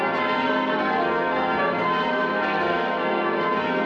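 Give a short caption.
A ring of ten church bells swinging on their wheels and ringing one after another, close up in the bell chamber. The strikes overlap into a loud, continuous, steady peal.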